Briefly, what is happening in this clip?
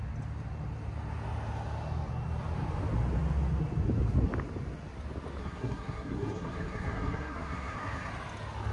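Chevy SS's 6.2-liter LS3 V8 with a fully straight-piped exhaust, rumbling at low speed as the car pulls away.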